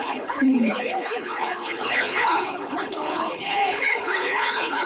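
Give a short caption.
Many children's voices chattering and calling out at once, thinning briefly a couple of times.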